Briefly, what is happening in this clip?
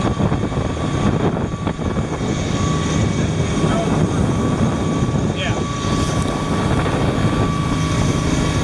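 Motorboat under way: a steady engine drone under a constant rushing noise.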